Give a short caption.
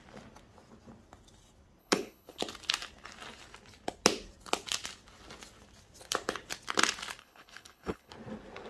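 Hands squeezing and crumbling soft blocks and powder of gym chalk: irregular soft, crunchy crumbles.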